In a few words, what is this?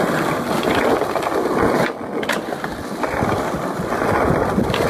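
skateboard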